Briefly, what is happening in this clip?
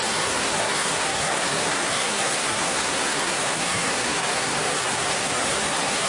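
Waterfall: a steady, even rush of falling water that holds the same level throughout.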